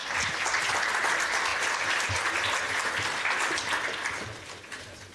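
Audience applauding: dense clapping that starts at once, holds steady for about four seconds, then dies away.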